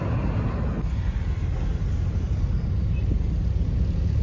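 Steady low rumble of a moving car heard from inside the cabin: engine and road noise, with the higher hiss dropping away about a second in.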